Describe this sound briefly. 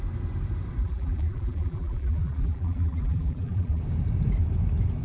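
Car driving along an unpaved gravel road, heard from inside the cabin: a steady low rumble of tyre, road and engine noise.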